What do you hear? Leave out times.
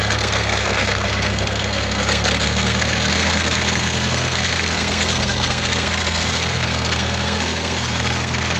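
Ferguson tractor engine starting: a short stretch of cranking.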